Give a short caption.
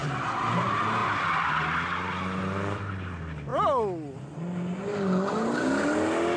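Two drift cars, a Ford Mustang and a Nissan 240SX, sliding in tandem: the engines rev up and down repeatedly and the tires squeal.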